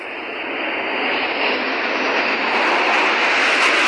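A formation of military jets, a large jet aircraft with a group of fighter jets, flying overhead. Their engine noise is a broad roar that grows steadily louder as they approach.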